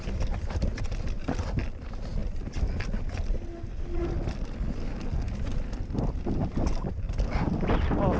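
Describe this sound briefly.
Wind buffeting the microphone during a fast descent on a Cube Stereo full-suspension mountain bike, with tyres running over a dirt trail and the bike knocking and rattling over bumps and roots.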